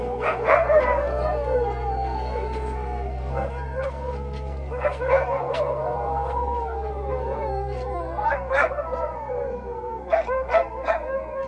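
A pack of Greenland sled dogs howling together in a chorus of many overlapping, wavering howls, with short yelps breaking in a few times.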